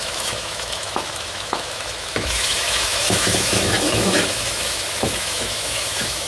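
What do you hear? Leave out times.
Tomato and onion masala sizzling in a pot while a wooden spatula stirs and scrapes it.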